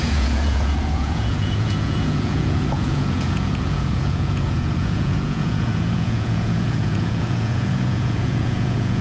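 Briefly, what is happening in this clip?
Triumph Trident 660's inline three-cylinder engine running at low road speed, its revs rising and falling again and again with the throttle.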